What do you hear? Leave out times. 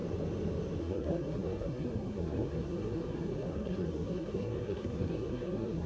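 Steady running rumble of a VIRM double-deck electric train heard from inside the driver's cab: wheels on rails and traction noise.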